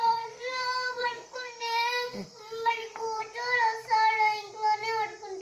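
A young child singing in a high voice, a wordless tune of long, drawn-out notes with short breaks.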